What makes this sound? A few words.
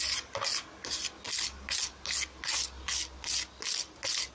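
spoon stirring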